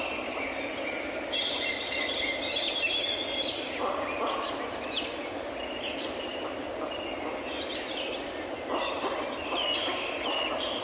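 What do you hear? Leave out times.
Forest birds singing and calling: high chirps and trills from several birds, with runs of quick repeated lower notes now and then, over a steady hiss.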